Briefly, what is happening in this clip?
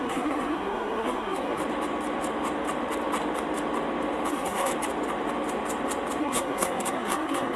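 A steady hum with two steady tones and fast, even ticking in the treble runs throughout. Over it are faint scratching and rubbing sounds of hands tearing a soft pretzel pizza crust.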